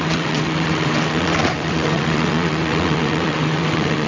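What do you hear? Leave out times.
Hydraulic excavator's diesel engine running steadily under load as it demolishes a facade.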